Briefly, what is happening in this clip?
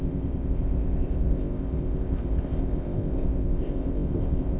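Steady low road and engine rumble heard from inside a moving car's cabin as it drives along.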